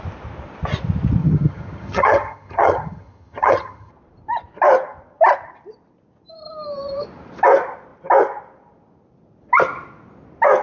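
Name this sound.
dog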